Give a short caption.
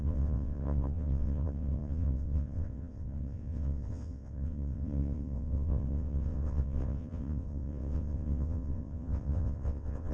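Mountain bike ridden fast down a dirt forest trail, heard from a camera on the bike: a steady low rumble of tyres and wind noise, with frequent small clicks and knocks as the bike rattles over bumps.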